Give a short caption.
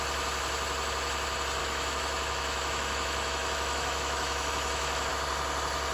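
MaxxForce DT turbo diesel of an International 7300 digger derrick truck running steadily, powering the Terex derrick's hydraulics while the boom and auger are worked.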